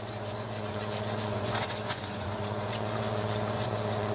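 A wire whisk scraping round a cast-iron skillet as it stirs thick milk gravy, in repeated strokes, over a steady low hum.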